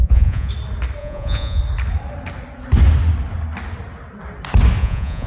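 Table tennis balls clicking on tables and bats around a busy sports hall, with talk in the background and two heavy low thuds, about three seconds in and near the end.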